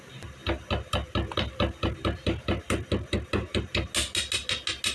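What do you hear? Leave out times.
Small hammer tapping a pin into a Beretta 92FS pistol's frame.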